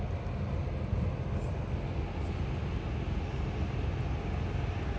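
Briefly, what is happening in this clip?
Passenger riverboat's engines running with a steady low rumble as the boat passes close by.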